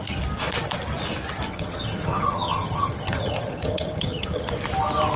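Metal nail nippers snipping a thick toenail: a series of sharp, short clicks, often two in quick succession, with quiet between the cuts.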